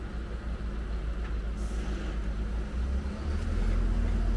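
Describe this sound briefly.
Heavy diesel engine of working earthmoving machinery running steadily.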